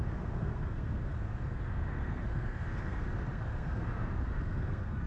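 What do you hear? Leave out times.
Steady road noise of a moving car: low tyre rumble and engine drone, even throughout with no sudden sounds.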